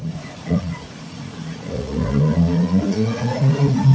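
Kawasaki ZX-6R inline-four sportbike engine running at low revs as the bike rides closer, growing steadily louder from about halfway through.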